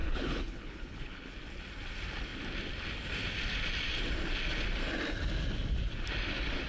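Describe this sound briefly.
Wind buffeting the microphone, with the hiss and scrape of skis sliding over packed snow on a downhill run.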